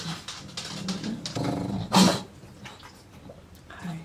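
A low, growl-like vocal sound starting about one and a half seconds in and ending in a single sharp, loud bark-like cry, followed by quiet.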